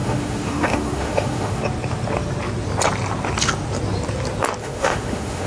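A person eating close to the microphone: chewing, with a run of sharp, crisp crunches starting about two and a half seconds in.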